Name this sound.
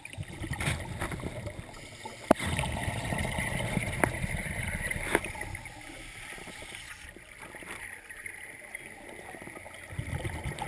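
scuba bubbles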